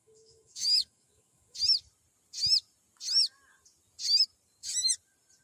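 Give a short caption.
Olive-backed sunbird (sogon) chirping.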